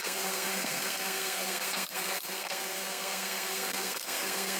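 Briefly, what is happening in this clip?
Pneumatic nail gun firing nails into pine pallet slats: sharp cracks, some one at a time and some in quick runs of several, about two dozen in all. A steady low hum runs underneath.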